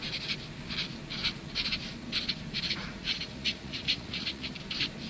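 Felt-tip marker writing on paper: a steady run of short strokes, a few a second, as a word is lettered by hand.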